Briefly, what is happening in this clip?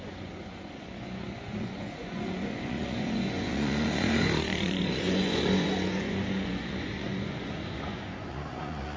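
Street traffic.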